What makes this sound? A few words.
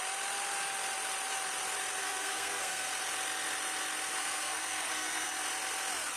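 jigsaw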